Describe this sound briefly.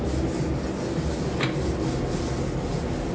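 Wooden rolling pin rolling out bread dough on a floured countertop: a steady rubbing, with a few light clicks and knocks.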